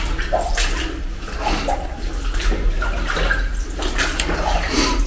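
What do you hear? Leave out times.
Water dripping and splashing in a derelict building.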